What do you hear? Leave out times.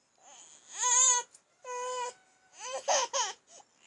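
A baby babbling: about five short, high-pitched vocal calls with pitch that rises and falls, separated by brief pauses.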